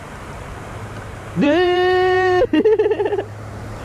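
A man's long, held, high vocal cry about one and a half seconds in, breaking into laughter, over the steady rush of the pond's spray fountain.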